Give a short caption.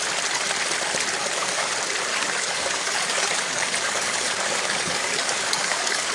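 Small creek trickling steadily over rocks in a short cascade.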